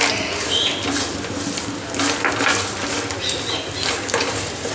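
Roasted peanuts tipped into hot coconut oil and ghee in a steel pan set off a short loud burst of sizzling just after the start. The oil then sizzles steadily while a wooden spatula stirs the nuts and roasted chana dal, with scattered clicks of the spatula and nuts against the pan.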